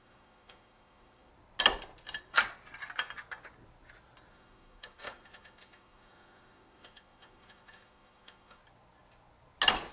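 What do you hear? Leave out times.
Hand-lever sheet metal punch, mounted in a vise, punching holes through a sheet-metal blank.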